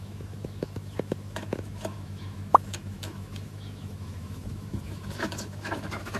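Light taps, clicks and scratches of a cat's paws and claws on a window sill and sliding-window frame, scattered through, with one sharper tick about two and a half seconds in and a busier patch near the end, over a steady low hum.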